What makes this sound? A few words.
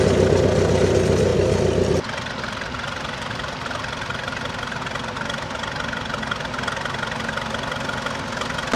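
tractor engine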